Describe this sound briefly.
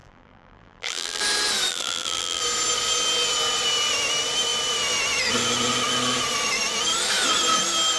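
Milwaukee M18 dual-battery chainsaw with a .325 Frostbite chain cutting hardwood: a short blip of the trigger.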